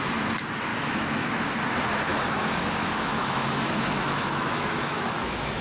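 Steady outdoor background noise, like distant road traffic, with two sharp knocks about a second apart near the start.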